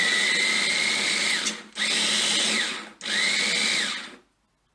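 Sonifer electric food chopper pulsed by pressing down its top: the motor whines up and runs for about two seconds, then for two shorter bursts of about a second each. The whine drops away each time it is released.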